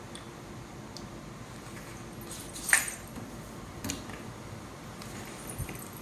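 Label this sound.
plastic balls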